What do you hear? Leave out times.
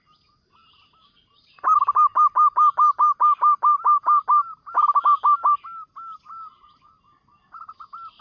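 Zebra dove (perkutut) cooing.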